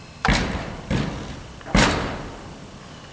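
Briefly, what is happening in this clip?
Dull bangs and knocks of ice tools and crampons striking a panelled artificial dry-tooling wall, about six hits, each ringing briefly through the hollow panels.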